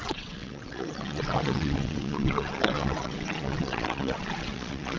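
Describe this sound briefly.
Double-bladed kayak paddle stroking through the water, with splashes and drips off the blades, and a couple of light knocks along the way.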